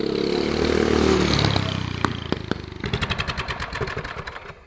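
Turbocharged Predator 420cc single-cylinder engine of a drift trike running loud as the trike comes in, then easing off with a few sharp cracks. It settles into an even, rapid idle beat up close, which dies away near the end.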